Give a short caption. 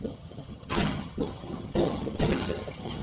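A handful of sharp slaps and thuds at irregular intervals in a gym hall, from kicks and strikes landing on foam pads and mats, mixed with children's voices.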